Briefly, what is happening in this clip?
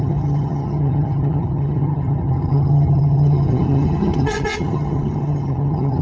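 Car engine running with its exhaust flex pipe burst, so the exhaust is noisy and nearly unmuffled; the engine note climbs and drops back several times.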